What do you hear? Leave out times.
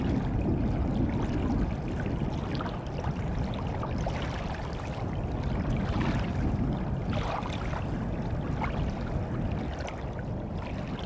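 Shallow water splashing and lapping around a wading man's legs.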